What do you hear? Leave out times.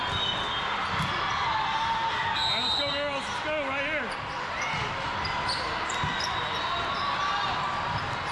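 Volleyball match in a gym: a steady din of many voices, with frequent thuds of balls being hit and bouncing on the court.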